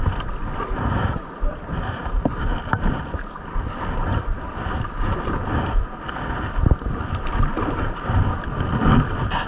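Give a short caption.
River water rushing and splashing around a kayak.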